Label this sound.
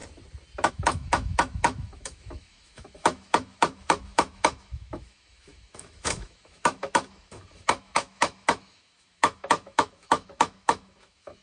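chopping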